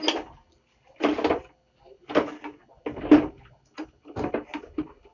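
The main circuit board of a JVC CRT television being tugged at in its plastic chassis: a series of short knocking, scraping bursts about one a second, as the stuck board refuses to slide out.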